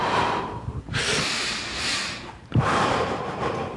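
A man taking deep, audible breaths, about three long breaths in a row, as a demonstration of full deep breathing.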